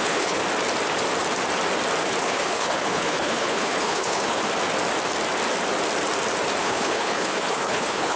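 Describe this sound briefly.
Steady rain falling, a dense even hiss flecked with the ticks of many small drops.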